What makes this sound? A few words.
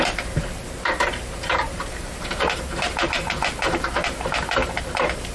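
screwdriver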